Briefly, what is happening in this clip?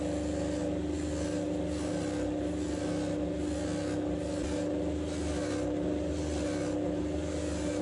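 Bench polisher's cloth buffing wheel spinning with a steady motor hum, while a small black fountain-pen part is held against it, rubbing with a scratchy hiss.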